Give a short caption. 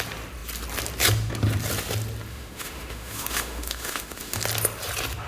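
Thick glossy slime being squeezed, kneaded and stretched by hands, giving a dense, irregular run of small crackling clicks and pops.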